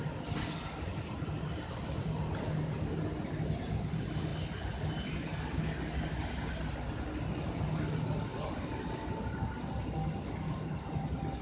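Passenger coaches of a train rolling past close by on a station track: a steady rumble of wheels on rail with a constant low hum. Faint thin high tones join in from about two-thirds of the way through.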